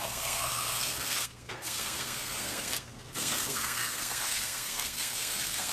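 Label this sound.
water spray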